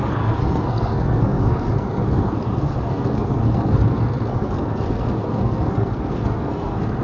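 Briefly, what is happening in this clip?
Steady low road and tyre rumble heard from inside a small car driving on a wet motorway, with rain hitting the windscreen.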